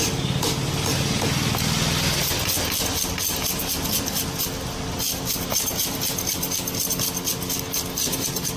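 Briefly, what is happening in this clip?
Knife blade scraping the scales off a tilapia on a wooden chopping block: quick, repeated scrapes and clicks as the scales come off.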